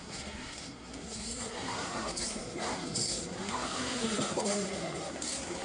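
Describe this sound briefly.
An RC rock crawler's electric motor and gears whining in short throttle bursts.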